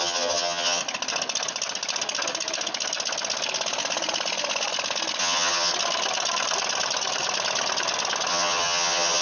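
Replica three-cylinder Anzani engine of a large scale Blériot XI model running at idle on the ground, with a fast, even firing beat.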